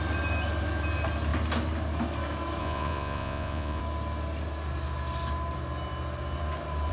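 Case crawler excavator's diesel engine running steadily as the boom swings and lifts, a low hum with a thin steady whine over it.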